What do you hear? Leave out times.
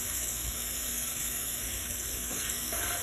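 Chunks of fish searing in olive oil and vegan butter in frying pans, a steady sizzle.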